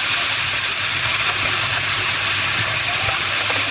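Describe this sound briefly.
Swiss chard leaves sizzling as they sauté in oil in a frying pan, with a few sharp clicks from a wooden spatula stirring them.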